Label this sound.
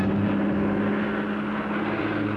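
bus engine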